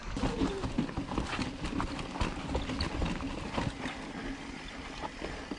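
Mountain bike being ridden downhill over rough ground: an irregular clatter of knocks and rattles from the tyres, chain and frame, over a steady low rumble.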